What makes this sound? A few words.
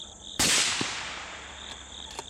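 rifle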